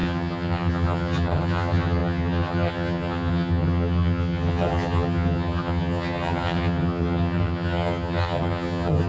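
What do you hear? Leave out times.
Small fishing boat at sea with its engine idling in a steady low hum, water slapping against the hull now and then, and wind on the microphone.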